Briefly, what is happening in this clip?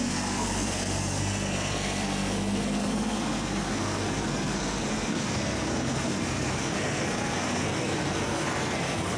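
Tractor diesel engines passing close by one after another.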